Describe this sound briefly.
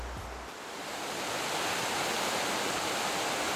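Mountain river rushing over boulders in whitewater rapids, a steady even rush of water.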